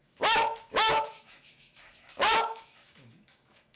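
American Eskimo dog barking three times: two sharp barks in quick succession, then a third about a second and a half later. These are demand barks for a bite of the food held out to it.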